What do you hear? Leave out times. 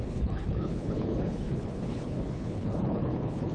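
Rolling thunder.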